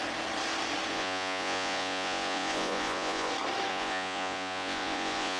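Steady hum and hiss of an industrial metal-melting furnace, with a quick run of metal knocks and clanks about two and a half seconds in, lasting about a second.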